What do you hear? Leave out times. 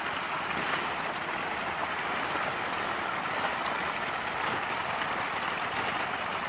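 A dense mass of fish thrashing and flopping in shallow muddy water. It makes a continuous, even patter of small splashes, much like rain, that stays steady throughout.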